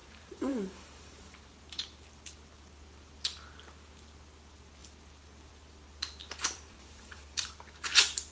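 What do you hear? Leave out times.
Close-up eating sounds: chewing, with scattered sharp clicks and taps from a plastic fork in a foil tray of seafood rice and crab.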